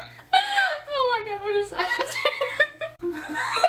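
Two women laughing hard, with a long high squeal that slides down in pitch about half a second in, then choppy bursts of laughter.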